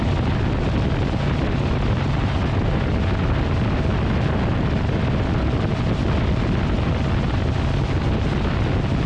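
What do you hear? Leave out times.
A 1971 GMC Sierra pickup's 383 stroker V8 running at a steady cruise, a low, even exhaust drone mixed with heavy wind rush over a microphone mounted on the outside of the moving truck.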